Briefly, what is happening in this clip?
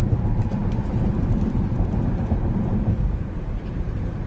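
Car engine and tyre rumble heard from inside the cabin while driving, the engine note shifting in pitch as the car speeds up and settles.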